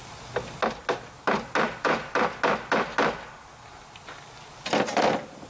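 Hammer tapping a glued wooden dowel into a hole in a wooden cabinet cap: a quick run of about eleven taps, about four a second, then a pause and two more taps near the end.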